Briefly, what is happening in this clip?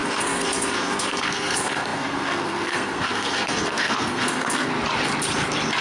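Two American bully dogs growling steadily as they tug together on a hanging spring-pole rope, with many short sharp clicks and scuffs throughout.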